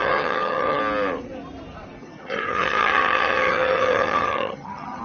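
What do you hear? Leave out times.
Cow mooing.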